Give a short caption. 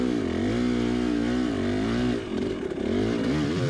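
KTM 300 XC two-stroke dirt bike engine pulling at low speed on a steep trail climb, its pitch rising and falling over and over as the throttle is worked.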